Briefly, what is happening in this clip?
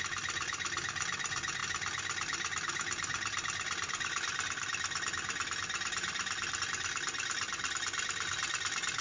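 Small flame-heated model Stirling engine running, its pistons and crank linkage making a fast, steady clatter.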